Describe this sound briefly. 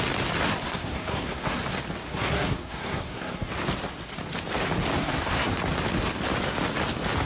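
Tent fabric flapping and snapping hard in a gale, a rapid crackle of the tent walls with wind buffeting the tent.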